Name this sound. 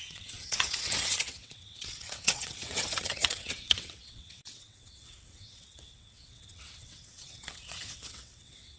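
leaves rustling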